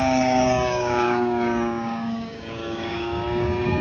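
20cc engine of a balsa RC model airplane running in flight. Its pitch drops in the first second and the sound fades about two and a half seconds in, then grows louder again near the end.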